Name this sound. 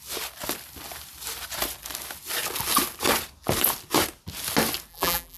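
slime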